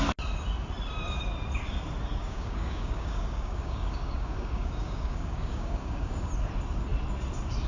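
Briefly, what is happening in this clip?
Small birds chirping and calling now and then over a steady low rumble in parkland.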